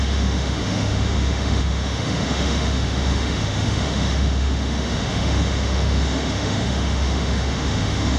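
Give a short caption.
A tour boat's engines running steadily under way, a deep low rumble, mixed with the rush of water churned up in the wake.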